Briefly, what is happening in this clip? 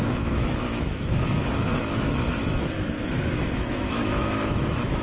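Yamaha dirt bike engine running hard under load, its revs rising and falling continually as the rider works the throttle.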